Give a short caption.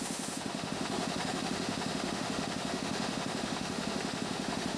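Sawmill band saw running and ripping lengthwise through a mahogany log, a loud, steady, fast-pulsing machine noise.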